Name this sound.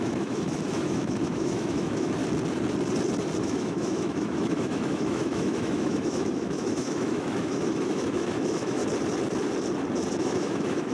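car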